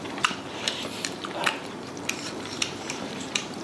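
Chopsticks clicking and scraping against a pot while food is stirred and picked out of a hotpot: a string of short, sharp, irregular clicks.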